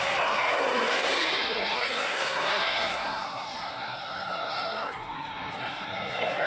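Small gas-turbine engine of a radio-controlled jet whining as the model flies low past. Its pitch slides steeply down about half a second in, then climbs again, and a second pass swells near the end.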